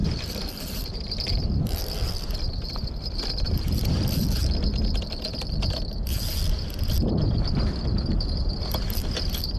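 Spinning reel clicking and being worked as a fish pulls on a bent rod, with wind rumbling on the microphone.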